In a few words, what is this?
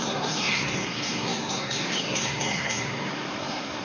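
animal call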